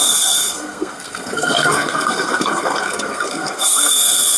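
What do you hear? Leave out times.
A scuba diver breathing through a regulator underwater. A short hiss on each inhalation alternates with a longer bubbling rush of exhaled air, in a steady cycle of about five breaths.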